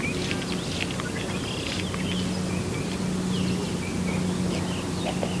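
Several birds chirping and calling faintly in quick, scattered short notes, over a low steady hum.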